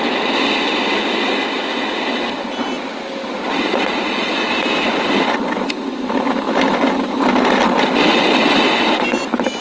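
Wind rushing over the camera microphone of a paraglider in flight, with a few short high beeps from the flight variometer and scattered sharp clicks.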